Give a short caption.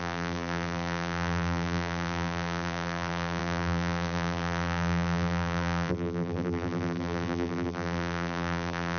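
Heavy thunderstorm downpour: a steady hiss of pouring rain.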